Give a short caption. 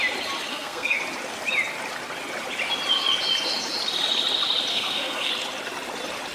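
Birds singing over the steady sound of running water.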